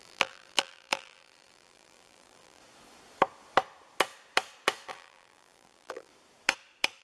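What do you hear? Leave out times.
Sharp wooden knocks in quick runs of three to eight, with pauses between: a wooden stake being driven into a hole in a log. A steady insect buzz runs behind.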